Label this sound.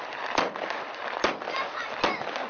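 bangs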